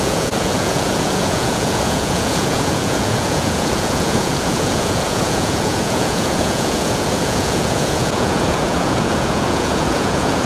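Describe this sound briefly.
Muddy floodwater of a river in spate rushing and churning over rocks: a steady, unbroken rush of water noise.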